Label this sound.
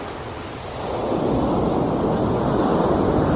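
ocean waves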